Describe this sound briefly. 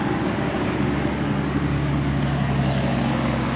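A passing motor's engine noise, a steady rumble with a low hum, slowly fading away.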